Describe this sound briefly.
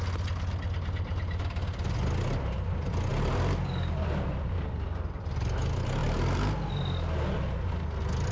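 IHC 644 tractor's diesel engine running, heard from the driver's seat.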